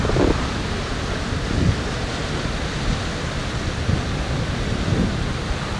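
Wind buffeting the microphone over a steady outdoor hiss, with low rumbling gusts strongest near the start.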